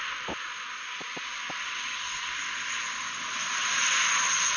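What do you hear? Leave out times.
ShinMaywa US-2 flying boat's four turboprop engines and six-bladed propellers flying past.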